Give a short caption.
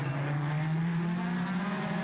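A pack of four-cylinder dirt track race cars running hard together, their engine notes overlapping and rising and falling in pitch as they accelerate down the straights and lift for the turns.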